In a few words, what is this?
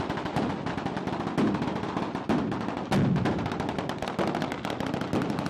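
fireworks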